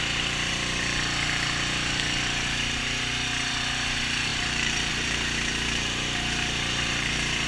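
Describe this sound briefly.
A gas-engine hydraulic log splitter running steadily as it works.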